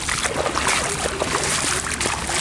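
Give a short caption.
Feet wading through shallow water, splashing irregularly.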